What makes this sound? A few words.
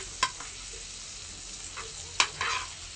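frying butter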